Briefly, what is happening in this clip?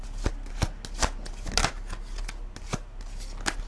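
A tarot deck being shuffled by hand: a continuous run of irregular, sharp card clicks and slaps.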